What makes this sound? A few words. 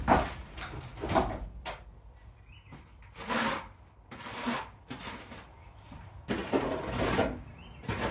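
kitten claws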